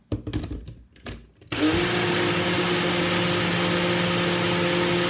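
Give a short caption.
A few short knocks.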